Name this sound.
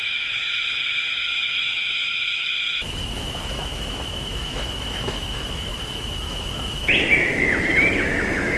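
birds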